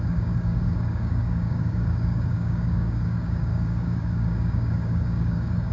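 Steady low hum of a running motor or appliance, unchanging, with no other sound over it.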